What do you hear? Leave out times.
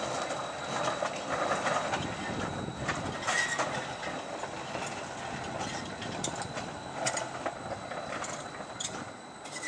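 Bombardier Flexity low-floor tram approaching on curved track and passing close by. Its running noise swells steadily.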